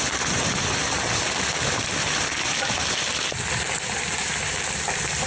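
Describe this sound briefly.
Steady crackling hiss with many small clicks.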